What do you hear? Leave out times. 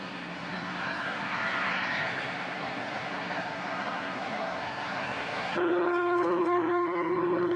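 Steady low hum and rumble of a large passing ship.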